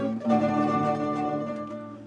France, Ille, Goigs dels Ous - Goigs dels Ous
Goigs dels Ous (Joy of Eggs) are traditional Easter songs, ancient Catalan hymns sung by male choirs, singing at people's places at night the two weeks before Easter.